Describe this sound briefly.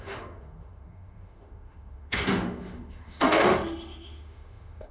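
Drilled-out sheet-metal cowl plenum panel being worked loose and lifted off a car body.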